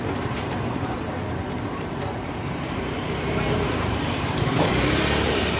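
Street traffic noise, a steady rumble of passing vehicles that grows a little louder past the middle, with two short high chirps, about a second in and near the end.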